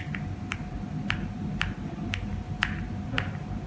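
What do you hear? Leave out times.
Buttons of a small handheld infrared remote being pressed.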